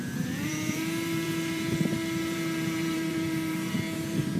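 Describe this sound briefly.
Electric motor and propeller of a small foam FPV flying wing spooling up to a steady high-pitched whine as it is held for launch.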